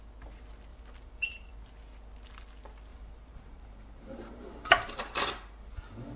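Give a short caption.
Spatula stirring and scraping a soft vegetable filling in a nonstick frying pan, with faint soft scrapes.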